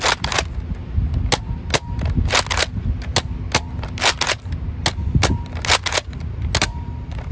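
Nerf Rough Cut, a spring-powered pump-action dart blaster, being pump-primed and fired with its two-stage trigger over and over. The result is a run of many sharp plastic clacks and pops, one dart for each stage of the trigger pull.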